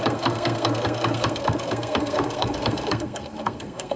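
Domestic sewing machine stitching slowly through thick layers of cotton fabric and batting, an even run of stitches about five a second that slows and stops near the end of the seam.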